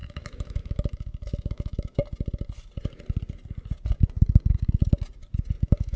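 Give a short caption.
Fingers scratching rapidly over the textured surface of a carved mask held against a foam-covered microphone, a dense run of strokes with a deep rumble from the contact with the mic.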